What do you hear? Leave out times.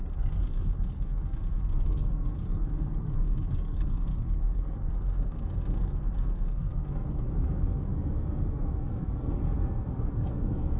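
Car driving: a steady, loud low rumble of engine and road noise.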